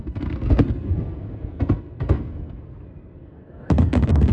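Aerial fireworks shells bursting in rapid volleys of cracks and booms, in several clusters, with the loudest, densest run of bangs near the end as a wide salvo of gold shells goes off together.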